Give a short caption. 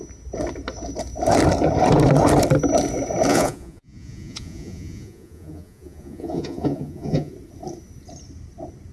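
Axial SCX10 Trail Honcho RC rock crawler working over logs and forest ground: a faint high whine from its electric drivetrain, tires and chassis scraping and crunching on wood, twigs and dirt.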